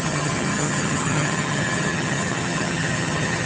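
Steady low rumble and hiss heard from inside a stationary car's cabin, like the car idling.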